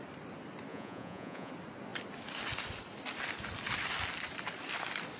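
Insects keep up a steady high-pitched drone. About two seconds in, footsteps start crunching through dry fallen leaves and the insect drone grows stronger.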